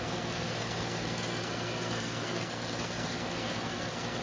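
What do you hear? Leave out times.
Electric box fan in a window running: a steady motor hum over an airy whir.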